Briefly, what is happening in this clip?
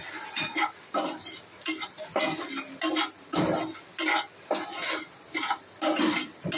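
A perforated steel spatula scraping and stirring onions and spice powder around a frying pan in irregular strokes, with a light sizzle of the onions frying in oil.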